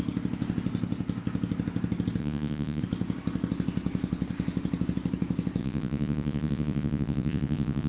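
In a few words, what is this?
motorcycle exhaust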